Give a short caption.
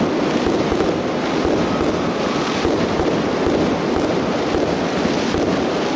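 Aerial fireworks bursting overhead in a continuous barrage, with bangs and dense crackling following one another without a pause.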